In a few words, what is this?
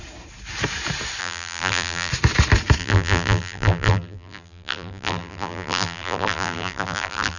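plastic packet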